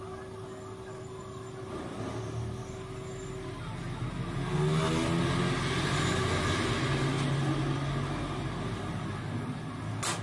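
Tractor engine running as it drives past, swelling sharply about four and a half seconds in and staying loud for several seconds before easing off. A single sharp clank near the end.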